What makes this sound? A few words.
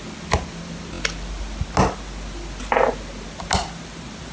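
slime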